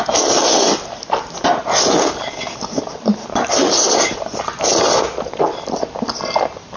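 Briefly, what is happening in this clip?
Close-miked eating sounds: biting into and chewing roast chicken, and slurping dark sauced noodles, as a string of irregular crunches, bites and chews.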